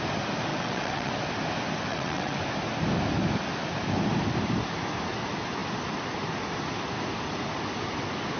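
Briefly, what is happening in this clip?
Waterfall rushing steadily, a constant loud roar of falling water, with four deeper swells of noise swelling and fading over it.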